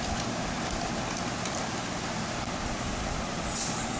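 Battery-powered toy car switched on and running, giving a steady, engine-like rumbling noise, with a brief hiss near the end.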